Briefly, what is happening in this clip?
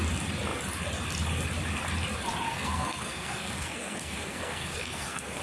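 Rain falling steadily on floodwater, an even hiss.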